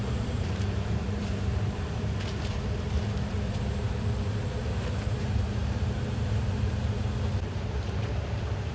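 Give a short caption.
Hot udon broth being ladled and poured through a cloth strainer, with a few short clinks of the metal ladle, over a steady low rumble from the kitchen range and its steaming pots.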